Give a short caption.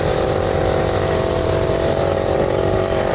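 Air compressor running steadily while a gravity-feed paint spray gun hisses, the hiss stopping briefly several times as the trigger is let go.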